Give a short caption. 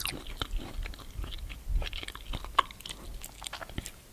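Close-miked eating sounds: biting into and chewing pieces of pomelo flesh, with many small, sharp mouth clicks throughout.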